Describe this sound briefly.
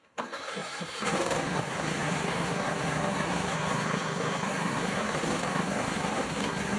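Husqvarna riding lawn mower engine starting from cold on full choke.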